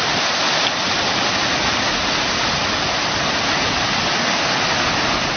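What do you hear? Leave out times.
Steady rush of water tumbling over the rocks of a small cascading stream.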